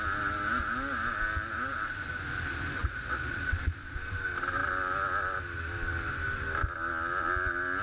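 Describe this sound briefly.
Motocross dirt bike engine revving hard and easing off as it is ridden around the track, heard from the bike with low wind rumble on the camera microphone.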